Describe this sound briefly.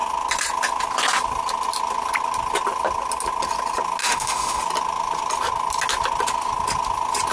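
Hand tools working the screws out of a wooden cleaver handle: scattered sharp metal clicks and taps over a faint steady whine.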